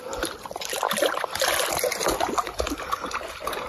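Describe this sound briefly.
Shallow water lapping and trickling among shoreline rocks, with small irregular splashes and ticks as a caught trout is held in the shallows.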